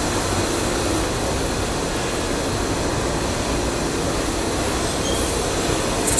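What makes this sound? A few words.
room noise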